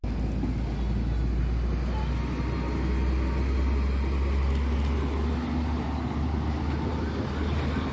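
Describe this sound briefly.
Semi-truck's diesel engine rumbling as it pulls away with a loaded flatbed trailer.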